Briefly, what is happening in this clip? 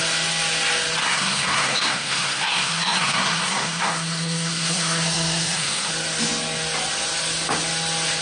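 A steady machine hum and hiss.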